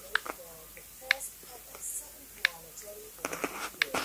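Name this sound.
touchscreen tapping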